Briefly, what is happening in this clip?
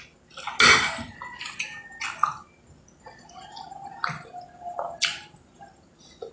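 Metal fork and spoon clinking and scraping on a ceramic plate in irregular clicks, scooping up the last of the rice.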